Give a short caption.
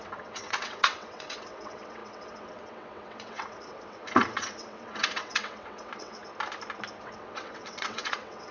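A small dog eating dry kibble from a bowl: irregular crunching and clinking of kibble and teeth against the bowl, in bursts with a couple of short pauses.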